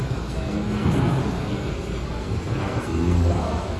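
Low rumble of a large hall and stage with faint distant voices, just after the band stops playing.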